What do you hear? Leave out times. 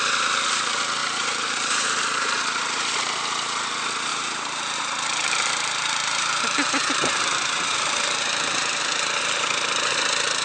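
Petrol walk-behind mower engine running steadily under load as it cuts through grass, pitch wavering slightly. It pulls strongly without bogging down or stalling, its belts and rollers freshly tightened.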